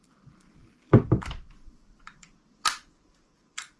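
Handling a .22 semi-automatic pistol: a clattering knock about a second in, then several sharp separate clicks as its parts are worked and inspected.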